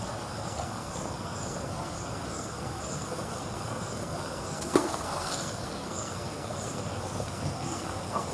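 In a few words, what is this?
insect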